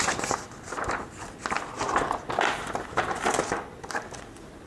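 Paper pages of a printed code book being leafed through: a run of irregular rustles and swishes that stops about four seconds in.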